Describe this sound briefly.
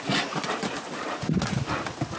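Hoofbeats of a ridden horse on a sand arena surface, a run of soft knocks as it moves at a trot and canter.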